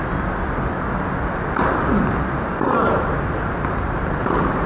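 Tennis ball being hit during a rally: three sharp, loud pocks of racket strokes and bounces, about a second and then nearly two seconds apart, over a steady background hiss.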